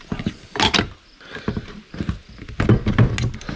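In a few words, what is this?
heat gun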